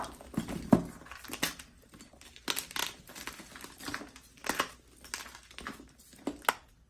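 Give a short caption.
Hands crushing and crumbling reformed gym chalk blocks: a dense run of irregular dry crunches and powdery crumbles, with a couple of brief pauses.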